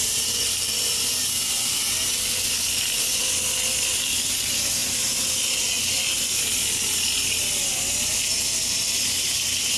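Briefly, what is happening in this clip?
Hurricane cordless foot drill running steadily, its orange sanding pad buffing callus on a heel, a steady motor whir with a light hiss.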